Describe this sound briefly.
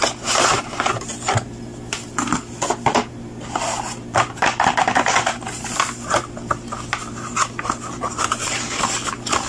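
Hands opening toy packaging: cardboard doll boxes and plastic film crinkling and tearing, with scattered clicks and taps of plastic parts.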